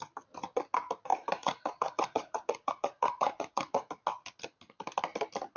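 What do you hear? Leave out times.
One egg being beaten with a spoon in a small bowl.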